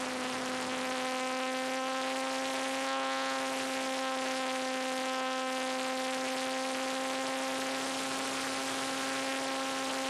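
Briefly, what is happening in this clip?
ParkZone T-28 RC plane's electric motor and propeller running at a steady high-pitched whine, heard from on board with wind rush over the microphone.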